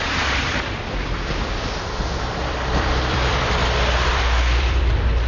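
Heavy vehicle (truck or bus) coming along a slushy road: a steady engine rumble with tyre hiss that grows louder over the last few seconds.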